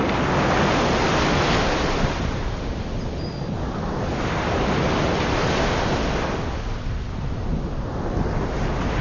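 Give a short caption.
Sea waves washing onto a beach.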